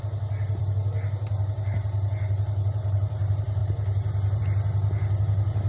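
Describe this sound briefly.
Class M11 diesel-electric locomotive approaching at track level, its engine a steady low drone that grows steadily louder.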